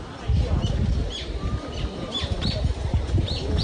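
A bird calling in short, arched chirps, a few at a time with gaps between, over irregular low muffled thumps and rumble.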